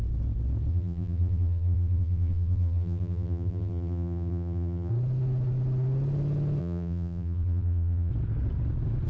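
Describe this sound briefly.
Chevrolet Camaro V8 with long-tube headers, heard from inside the cabin while driving.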